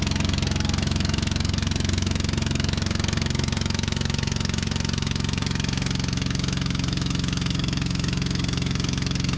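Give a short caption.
Engine of a motorized outrigger boat running steadily while towing a banana boat, over the rush of water and wind.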